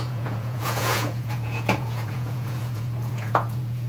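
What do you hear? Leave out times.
Drywall knife scraping and smoothing joint compound on a ceiling drywall patch: a series of short, irregular scrapes and swishes over a steady low hum.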